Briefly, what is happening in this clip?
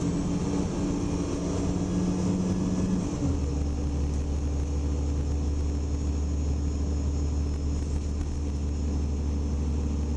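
Diesel engine and drivetrain of a 2009 Gillig Low Floor transit bus, heard from inside the cabin while the bus is under way: a steady low drone.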